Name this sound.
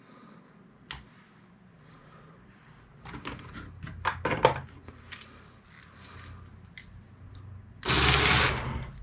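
toy train motor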